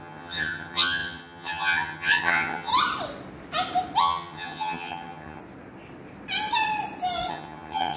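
Quick runs of short, very high-pitched, meow-like vocal calls that slide up and down in pitch, breaking off for about a second and a half around the middle before starting again.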